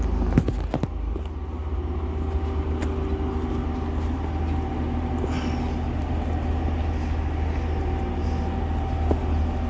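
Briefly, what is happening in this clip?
A vehicle engine running steadily with a low rumble while driving, with an occasional short knock.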